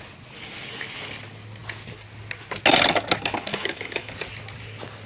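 Wooden privacy-fence gate swung shut, meeting its post and metal latch with one loud clack about two and a half seconds in, followed by a few lighter rattles. A faint steady low hum runs underneath.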